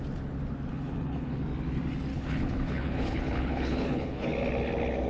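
An engine's steady drone, a hum of several pitches that grows a little louder and fuller in the second half.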